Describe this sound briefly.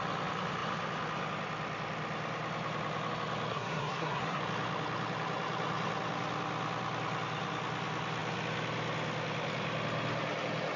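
1970 International Harvester 1456's turbocharged six-cylinder diesel engine idling steadily.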